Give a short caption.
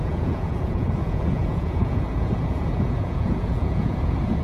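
Blizzard wind buffeting the microphone: a steady, low rushing noise.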